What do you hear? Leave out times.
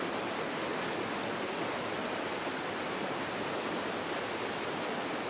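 Steady rushing of a fast-flowing river over its gravel bed, an even wash of water noise that does not change.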